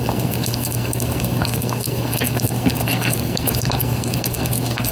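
Cat eating wet food from a small bowl: faint, irregular chewing clicks.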